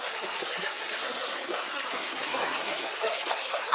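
Small stream's water running: a steady rush with small irregular splashes scattered through it.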